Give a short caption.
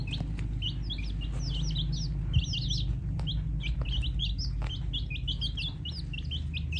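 A small flock of baby chicks peeping without a break, a dense stream of short, high, downward-sweeping chirps. Now and then a short knock sounds as they peck feed from a plastic plate, over a low rumble.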